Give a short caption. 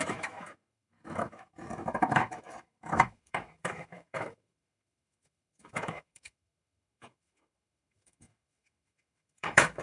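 Tailor's shears cutting through folded lining cloth.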